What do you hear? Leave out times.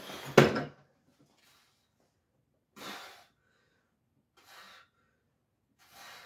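Hard breathing from a lifter doing dumbbell bench presses.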